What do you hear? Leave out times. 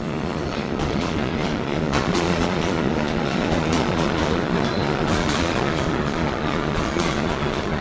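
New York City subway train running through an underground station: a steady heavy rumble with occasional sharp clacks from the rails.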